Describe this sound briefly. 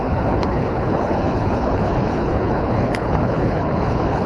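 River water rushing steadily around the wading angler.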